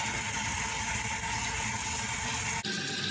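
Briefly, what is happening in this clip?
Bathroom tap running steadily into the sink for face washing.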